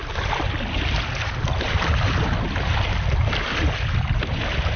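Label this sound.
kayak paddle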